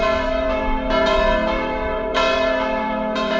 Bells of St. Joseph church, Kraków, Poland - (742) Bells of St. Joseph church
Recording of bells of Saint Joseph church at noon on Easter Monday.
Recorded with Tascam DR100 MK3
województwo małopolskie, Polska, 5 April 2021, 12:00